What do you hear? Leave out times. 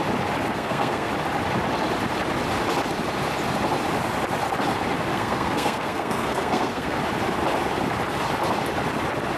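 Steady running noise of a JR 415-series electric multiple unit heard from inside the passenger car, with occasional sharp clicks from the wheels and track.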